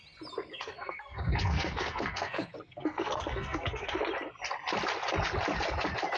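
Water splashing and sloshing as mud-caked plastic toy guns are washed by hand, irregular and getting louder about one and a half seconds in, with brief pauses.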